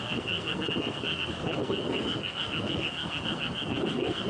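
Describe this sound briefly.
Strong gusting wind buffeting the microphone in uneven low rumbles. Under it runs a steady, high, pulsing trill.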